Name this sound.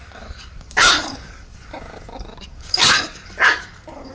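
dog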